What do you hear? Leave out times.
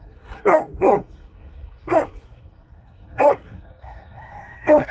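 Farmyard animal calls: roosters crowing back and forth and sheep bleating, with short single barks from a Great Pyrenees dog at the fence.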